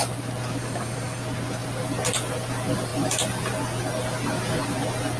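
Computer mouse clicks, a few scattered sharp clicks, over a faint steady hum.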